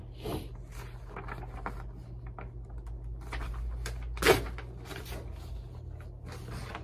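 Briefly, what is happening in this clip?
Sheets of paper being handled and shuffled on a desk: soft rustles and a few light knocks.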